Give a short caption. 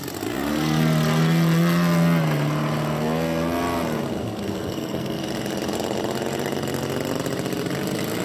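ZDZ 180 twin-cylinder two-stroke gas engine of a 40% scale Extra 300 RC aerobatic plane, swinging a 32x12 propeller in flight.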